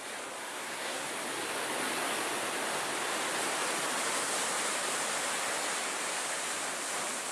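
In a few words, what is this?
ocean waves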